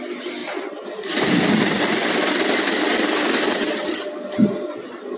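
Industrial sewing machine stitching a blouse piece to its lining in one run of about three seconds, starting about a second in and winding down to a stop; a short knock follows just before the end.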